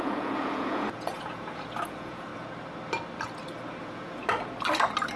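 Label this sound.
pouring drink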